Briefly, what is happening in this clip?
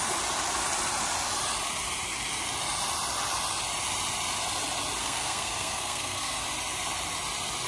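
Ontel Car Wash Cannon hose-end foam sprayer on a garden hose, spraying soapy water onto a pickup truck's painted side panels: a steady hiss of spray spattering on the metal.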